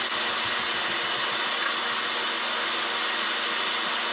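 Steady, even hiss, with a few light clicks in the first two seconds.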